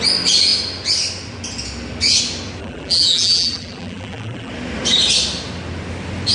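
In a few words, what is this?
lovebird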